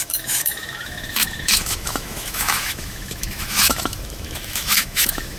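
A raw potato being peeled against the curved blade of a boti, making irregular short scraping strokes and small clicks.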